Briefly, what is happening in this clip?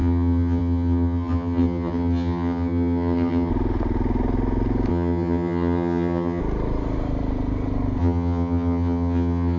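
Suzuki DR650's single-cylinder four-stroke engine running under way at fairly steady revs, its pitch drifting slightly up and down.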